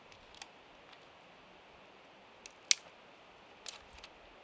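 Dry twigs snapping as they are broken by hand: a handful of short, sharp cracks, the loudest about three seconds in.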